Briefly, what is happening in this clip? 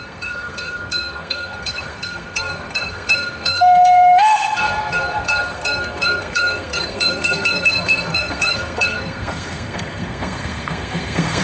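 Steam tank locomotive 94 1538 (a former Prussian T 16.1 0-10-0T) pulling away with a train.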